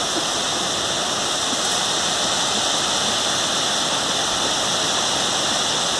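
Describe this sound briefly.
Steady outdoor noise hiss.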